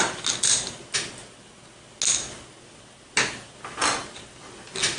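Light clicks and clinks of a screwdriver and small screws being handled against small plastic parts, with one sharp click about two seconds in.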